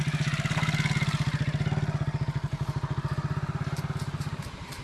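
A small engine running steadily with an even, fast low throb. A few light ticks come about four seconds in.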